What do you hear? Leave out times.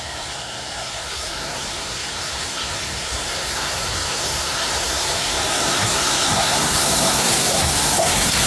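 Steam locomotive approaching, its steam hiss growing steadily louder as it draws near and passes close.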